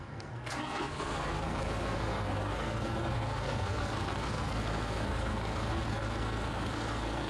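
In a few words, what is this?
engine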